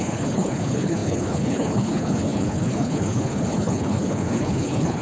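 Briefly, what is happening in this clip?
Steady rushing of a mountain river or stream, an even roar of water with no breaks.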